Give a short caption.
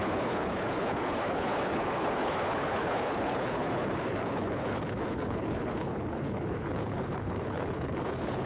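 Motorcycles riding at highway speed, recorded from a moving bike: a steady rush of wind on the microphone over the running engines and exhaust.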